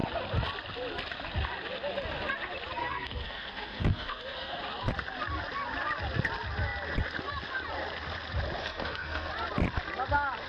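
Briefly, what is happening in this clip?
Pool water splashing and lapping with a steady babble of children's voices and shouts across a busy pool, broken by a few sharp splashes.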